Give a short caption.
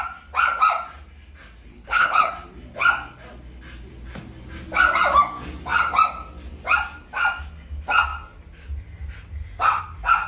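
A mixed-breed 'caramelo' dog barking, about twenty short sharp barks in quick clusters of two or three with brief gaps between.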